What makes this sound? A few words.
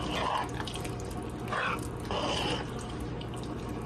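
simmering porridge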